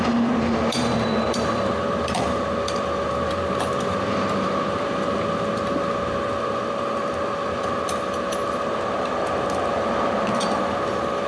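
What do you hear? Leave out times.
A steady electrical hum from bench equipment, with scattered clicks and taps of tools and parts being handled on a workbench.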